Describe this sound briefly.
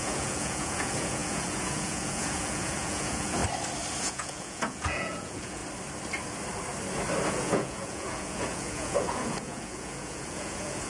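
Steady hissing of steam and spraying water at a C62 steam locomotive during fire-bed cleaning, as ash and clinker are dropped from the ash pan and hosed down. Scattered metallic knocks and clanks come through the hiss.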